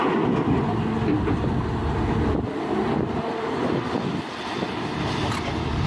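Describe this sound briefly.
A Caterpillar 320C hydraulic excavator's diesel engine running under load, with soil and rocks dropping from its bucket into a dump truck's steel bed and a few sharp knocks.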